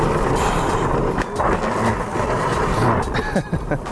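Razor drift trike rolling and sliding over asphalt: a loud, continuous rumble and scrape of its wheels on the pavement, with a few small knocks.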